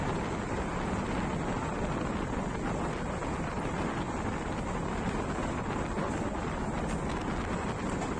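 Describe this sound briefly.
Wind buffeting a microphone held out of a moving passenger train's window, over the steady running noise of the train.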